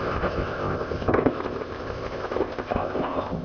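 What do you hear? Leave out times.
Fatbike riding along a dirt and gravel forest trail: a steady rush of the wide tyres rolling on the trail, mixed with wind buffeting the handlebar-mounted microphone.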